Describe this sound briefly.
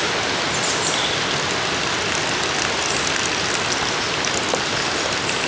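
Steady outdoor forest ambience: an even, rushing hiss like running water or leaves in the wind.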